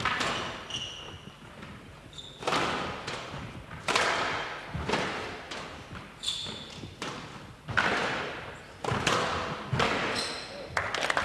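Squash rally: the ball is struck by rackets and slams off the court walls about every second or so, each hit echoing in the hall, with short high squeaks from the players' shoes on the wooden floor in between.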